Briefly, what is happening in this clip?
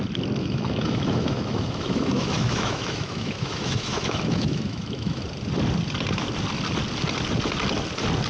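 Scott Genius LT 710 Plus full-suspension mountain bike riding a dirt trail: tyres rolling over dirt and stones, with frequent knocks and rattles from the bike.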